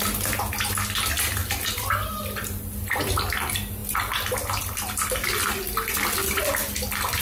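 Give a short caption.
Water splashing in short, irregular bursts as a black-capped lory bathes in a shallow dish, beating its wings in the water.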